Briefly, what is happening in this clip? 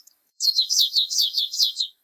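Canário-rasteiro (stripe-tailed yellow finch) singing: two quick phrases, each a fast run of repeated high notes that sweep downward.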